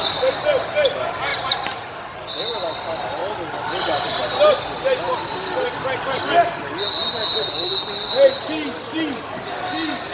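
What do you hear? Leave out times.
Basketball game in a large, echoing gym: the ball bouncing on the court and sneakers giving short, repeated squeaks, with players and spectators shouting indistinctly throughout.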